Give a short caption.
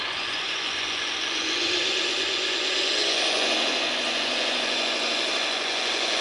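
Radio-controlled model articulated dump truck running, a steady mechanical drive sound with a higher whine.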